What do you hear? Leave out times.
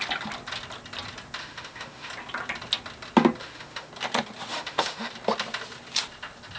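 Canola oil pouring from a plastic jug into an empty stainless-steel electric deep fryer, faintly. Afterwards come a few light knocks and clicks.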